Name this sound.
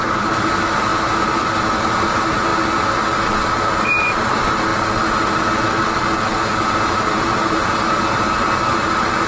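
air blower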